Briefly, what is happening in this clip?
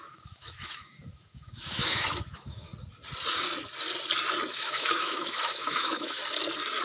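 Milk streams squirting from a water buffalo's teats into a steel pot during hand milking.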